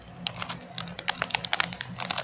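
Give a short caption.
Handling noise close to the microphone: irregular light clicks and taps, some in quick clusters, over a steady low hum.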